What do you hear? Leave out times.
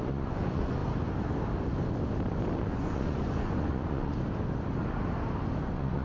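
Steady low rumble of a car driving: road and engine noise at an even level.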